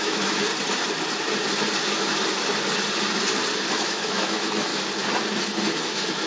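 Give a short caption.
Motor-driven maize sheller running steadily and loudly while whole corn cobs are fed into it by hand, stripping the kernels from the cobs.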